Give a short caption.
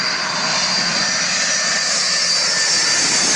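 Large jet airliners, among them a four-engine Boeing 747, passing low overhead on final approach: engines running with a steady loud rush and a high whine.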